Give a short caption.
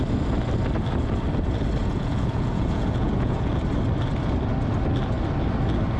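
Steady wind noise buffeting the camera microphone as a road bike descends at about 40 mph, mostly coasting.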